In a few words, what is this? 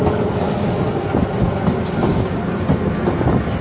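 train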